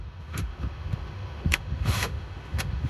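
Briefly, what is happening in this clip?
Cordless drill-driver driving in the bracket's fixing screws: four short runs of the motor whine.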